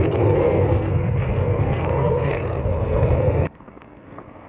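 Loud rustling and rubbing right at the microphone as a sleeve and bankside grass brush against a body-worn camera while a small trout is handled in a landing net. It cuts off suddenly near the end, leaving a much quieter stream-side background.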